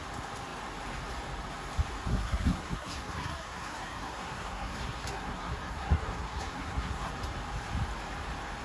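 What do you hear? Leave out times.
Wind buffeting the microphone outdoors: an irregular low rumble that swells and fades, with a few light clicks.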